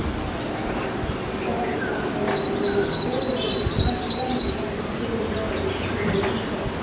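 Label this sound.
bird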